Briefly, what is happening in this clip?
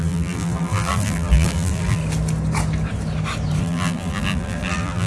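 A dog whimpering and panting, with a few short sharp cries, over a steady low hum.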